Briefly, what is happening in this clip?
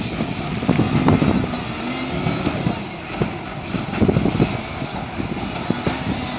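Heli ZL35E wheel loader's diesel engine working under load as the bucket pushes through brush, with branches repeatedly cracking and snapping.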